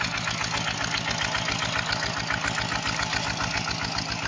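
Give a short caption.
Two-wheel walking tractor's single-cylinder diesel engine running steadily with an even rapid chugging, while the tractor drives its steel cage wheels through flooded paddy mud.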